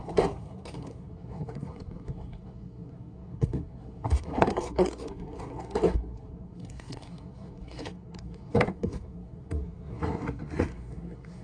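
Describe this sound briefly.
Plastic toy garbage truck being worked by hand.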